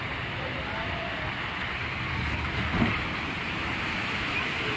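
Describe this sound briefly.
Steady rushing of water flowing through the channel of a wildwater boat ride.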